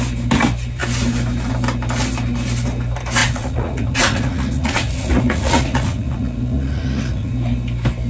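Cardboard packaging of a boxed pair of wireless earbuds being handled: faint rustling and a scatter of light clicks and taps as the outer sleeve is slid off and the box is turned over, with a steady low hum underneath.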